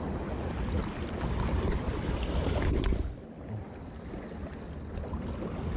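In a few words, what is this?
wind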